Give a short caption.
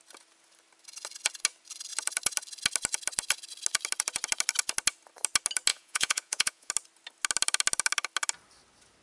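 Axe chopping into a log.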